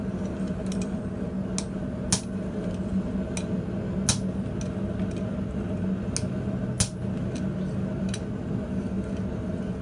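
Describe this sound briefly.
Hand hammer blows on a red-hot ring of heavy-wall pipe held in tongs on a steel anvil.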